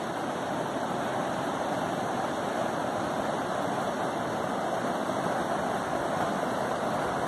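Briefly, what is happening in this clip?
Steady rushing of river rapids, whitewater churning over rocks.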